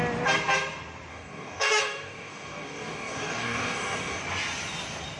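Vehicle horn tooting in short beeps: a couple near the start and a louder double toot about two seconds in, over the steady low rumble of traffic and the vehicle's own running.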